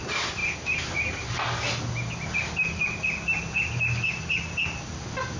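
A bird chirping outdoors in a quick series of short, high, repeated notes, several a second, with a couple of brief crackles about half a second and nearly one and a half seconds in.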